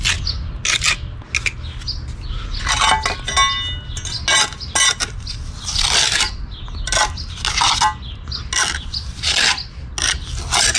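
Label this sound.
trowel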